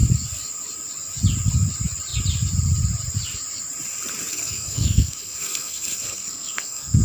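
Insects in the surrounding forest keep up a steady high-pitched drone throughout, with a few faint chirps. Several short low muffled thumps come and go, near the start, in the middle and near the end, from people clambering up the loose soil close to the phone.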